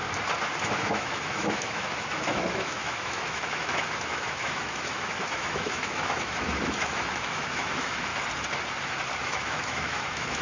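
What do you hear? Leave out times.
Steady rain falling through a thunderstorm, with low rumbles of thunder underneath.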